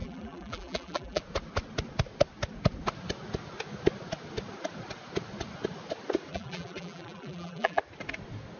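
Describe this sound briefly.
Pestle pounding chillies and garlic in a mortar.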